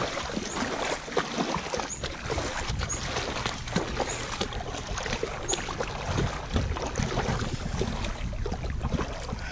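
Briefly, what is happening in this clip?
Shallow water splashing and sloshing irregularly as a golden retriever wades through it.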